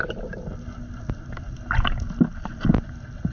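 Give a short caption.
Underwater sound through a diving camera's housing: water rushing and rumbling past as the diver swims, with scattered clicks and crackles.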